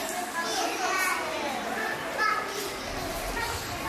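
Young preschool children chattering among themselves, several high voices overlapping in a low background murmur.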